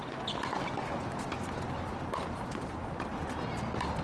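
Tennis ball struck by racket strings in a baseline rally: sharp pops about every one and a half to two seconds, with fainter ball bounces and hits in between.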